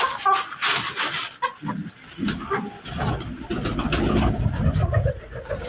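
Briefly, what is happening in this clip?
Domestic pigeons cooing as a flock, with scattered short clicks and rustles from the birds pecking at grain.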